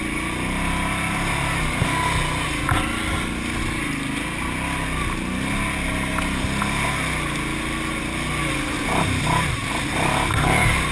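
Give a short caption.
Quad ATV engine running under changing throttle, its pitch rising and falling as it rides a rough muddy track, with a few sharp knocks as the machine hits bumps.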